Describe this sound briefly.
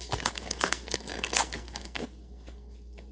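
Crisp chips being bitten and chewed close to the microphone.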